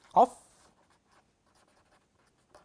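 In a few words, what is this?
pen writing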